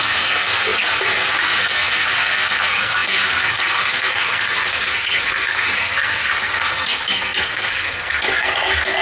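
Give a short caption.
Ground masala paste sizzling and spattering as it hits hot oil in a kadai.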